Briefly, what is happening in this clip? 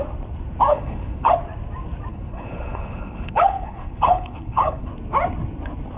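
A dog barking: about ten short barks in two bunches.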